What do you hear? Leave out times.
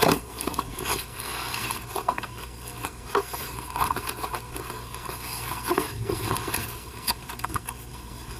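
Cardboard box and packaging being handled and unpacked: scattered knocks, scrapes and crinkling.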